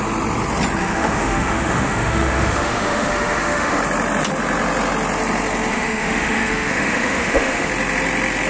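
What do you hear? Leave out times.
JCB 3DX backhoe loader's diesel engine running steadily at idle.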